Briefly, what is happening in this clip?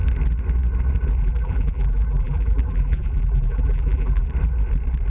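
Steady, loud wind buffeting the microphone of a bike-mounted camera on a fast road-bike descent, heaviest in the low rumble, with a few short clicks and rattles along the way.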